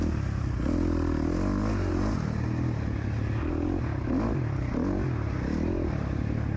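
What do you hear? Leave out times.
KTM SX-F 250's single-cylinder four-stroke engine revving hard under load, its pitch rising and falling again and again as the rider opens and closes the throttle and shifts gears on a dirt trail.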